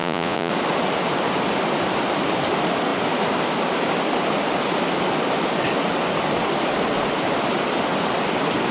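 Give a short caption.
Fast-flowing stream rushing over rocks in a shallow riffle, a steady, even rush of water.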